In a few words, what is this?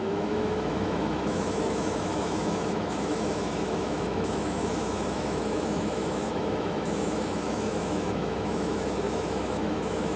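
airbrush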